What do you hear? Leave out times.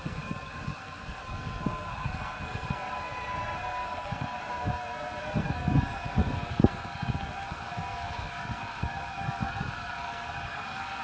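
An approaching tram's electric motors whining.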